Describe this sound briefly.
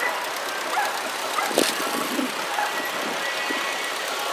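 Engines of several vintage tractors running at low speed a little way off, blended into a steady wash of outdoor noise, with three short sharp clicks.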